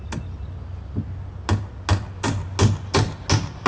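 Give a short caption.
A hammer striking wood.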